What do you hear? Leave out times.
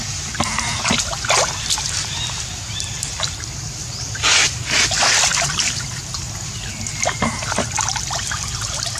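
Macaques swimming and splashing in a pool.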